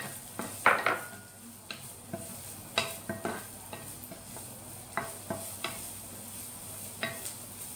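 Carrots stir-frying in hot oil with garlic and onion: a wooden spatula knocks and scrapes against the pan at irregular intervals over a steady sizzle.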